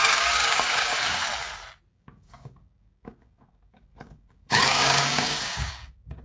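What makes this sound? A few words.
electric screwdriver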